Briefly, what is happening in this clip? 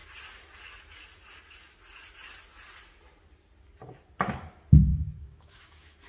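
Paint roller rolling thick decorative paint onto a plastered wall: a soft, sticky rubbing swish repeating with each pass.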